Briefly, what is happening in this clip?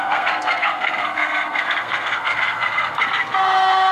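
Jamie Goodman DCC sound on a Bachmann Class 47 model locomotive, played through its pair of megabass speakers: the diesel engine sound running and growing steadily louder as the loco approaches.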